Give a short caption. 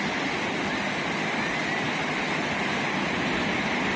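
Sea surf breaking and washing up a sandy beach, a steady rush of waves with no let-up.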